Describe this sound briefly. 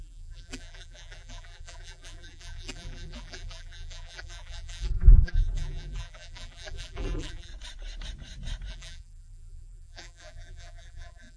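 Alcohol cleaning pad scrubbing over the keycaps of an HHKB Professional 2 keyboard: a dry, scratchy rasp in three long stretches with short pauses.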